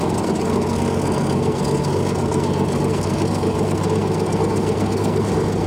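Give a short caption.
1948 Ryan Navion's piston engine and propeller running at low taxi power, heard from the cockpit: a steady, loud engine drone.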